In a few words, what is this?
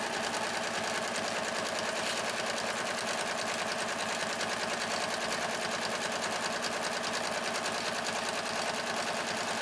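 sewing machine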